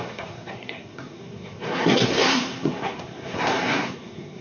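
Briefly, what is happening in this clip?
Black plastic plant pots and potting compost being handled on a tabletop: a series of separate knocks, taps and scraping rustles with quiet gaps between, as a tomato seedling is moved into a deeper pot and settled with compost.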